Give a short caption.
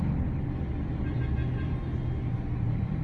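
City traffic heard from high above the streets: a steady low rumble of many engines, with fainter higher engine sounds drifting in and out as vehicles pass.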